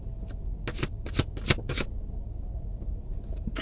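Tarot cards being handled as a card is drawn from the deck: a cluster of quick, sharp clicks and snaps of card stock about one to two seconds in, with a few fainter ones around them.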